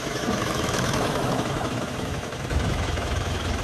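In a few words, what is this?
tractor engine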